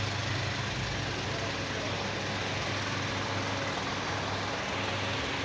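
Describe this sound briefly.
Engine of a light truck idling close by: a steady low hum.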